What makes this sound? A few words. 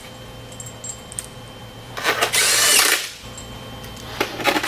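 cordless drill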